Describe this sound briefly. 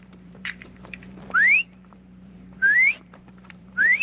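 A person whistling to call cattle.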